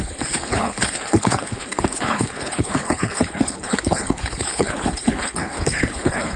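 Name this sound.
horse hooves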